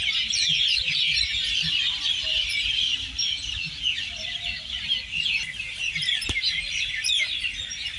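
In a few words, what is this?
birds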